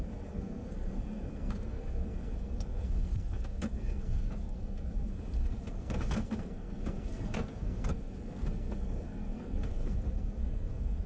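Ford F-150 Lightning electric pickup driving slowly over a rough dirt trail, heard from inside the cab: a steady low rumble from tyres and suspension, with several sharp knocks and rattles as it goes over bumps between about three and a half and eight and a half seconds in.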